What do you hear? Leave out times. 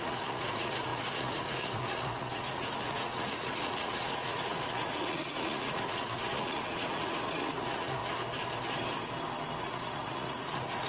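Drill press motor running steadily while an 11/64-inch twist drill bores through 1144 stress-proof steel, the cutting noise of the bit in the metal over the constant motor hum.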